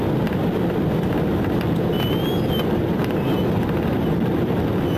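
Steady road and engine noise of a police cruiser driving at speed, heard from inside the car, with a brief faint high tone about halfway through.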